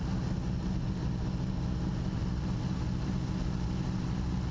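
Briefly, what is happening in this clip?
Ford Trimotor's three radial engines running steadily in cruising flight, a loud, even low rumble heard from inside the cockpit.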